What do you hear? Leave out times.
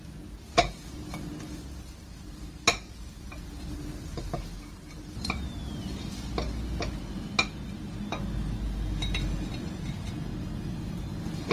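Utensils clinking now and then against cookware while food is stirred or handled, over a steady low rumble.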